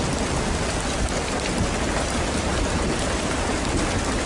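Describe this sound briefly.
Steady rain falling.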